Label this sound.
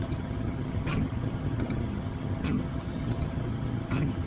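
computer mouse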